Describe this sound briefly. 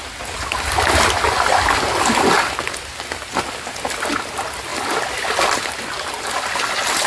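Wet clothes being rinsed by hand in stream water.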